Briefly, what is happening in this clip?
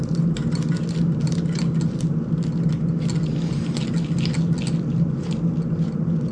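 Small, irregular clicks and taps of a small FPV drone's parts being handled and worked on with a hand tool, over a steady low hum.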